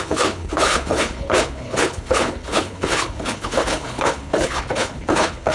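Facial tissues being yanked one after another out of two cardboard tissue boxes at once: quick papery swishes, several a second, overlapping.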